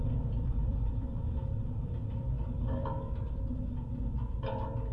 metallic constructions on abandoned water tower. 4 contact microphones
27 September 2017